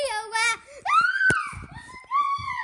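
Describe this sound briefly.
A young girl's high voice shrieking and squealing playfully without clear words.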